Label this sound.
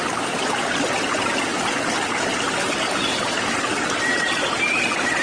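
waterfall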